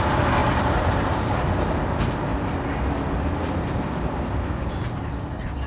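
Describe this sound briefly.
Escalator running: a steady mechanical hum and rumble with faint clicking from the moving steps.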